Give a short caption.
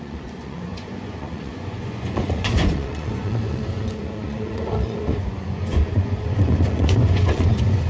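Peterbilt 520 garbage truck's diesel engine running and revving up at times to drive the Heil rear loader's hydraulics, as the cart tipper empties a yard-waste cart into the hopper and the packer blade cycles.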